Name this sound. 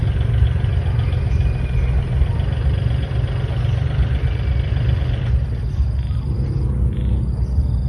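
rooster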